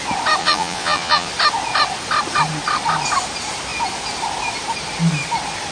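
A bird calling in a rapid run of short repeated notes, about three to four a second, that thins out and grows fainter after about three seconds.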